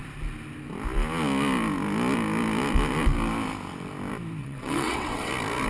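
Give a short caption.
KTM 250 SX-F four-stroke single-cylinder motocross engine revving up and falling off again and again as it is ridden hard through the gears, with a few sharp knocks along the way.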